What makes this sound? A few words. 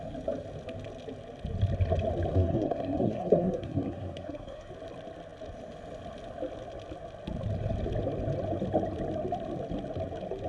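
scuba bubbles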